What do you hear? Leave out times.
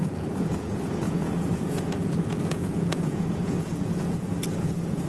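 Cabin noise of an Airbus A320-200 on its landing rollout, heard from a window seat over the wing: a steady low rumble of engines and wheels on the runway that eases slightly as the jet slows.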